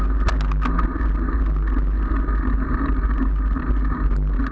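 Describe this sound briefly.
Wind rumble on a handlebar-mounted camera's microphone while riding, over a steady hum from the moving vehicle and the road.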